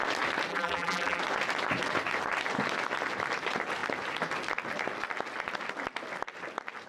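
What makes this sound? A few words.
applause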